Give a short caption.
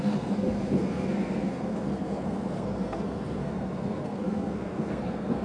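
KiHa 40 series diesel railcar heard from inside the cabin: the engine running and the wheels rolling on the rails, with single rail-joint clicks that come further and further apart.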